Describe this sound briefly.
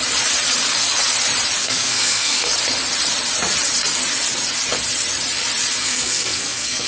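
Chopped mixed vegetables frying in hot oil and curry powder in a pot: a steady sizzle that slowly dies down as they cook, while a slotted wooden spatula stirs them, knocking against the pot a few times.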